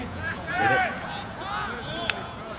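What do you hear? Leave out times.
Footballers shouting and calling to each other during play, several voices.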